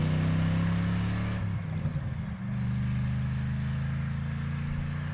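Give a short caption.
1998 Ford F-150 pickup's engine accelerating hard, rising in pitch and shifting up through the gears a few times, growing steadily fainter as the truck pulls away.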